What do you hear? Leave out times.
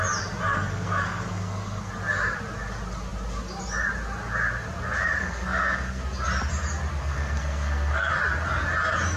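Crows cawing repeatedly, harsh calls in short series throughout, over a steady low rumble.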